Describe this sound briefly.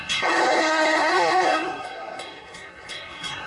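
Horn of a Brightline Siemens Charger SCB-40 locomotive sounding four blasts: long, long, short, long, the standard warning for a level crossing. A level-crossing bell rings steadily and rapidly under it, with the low rumble of the slowly approaching train.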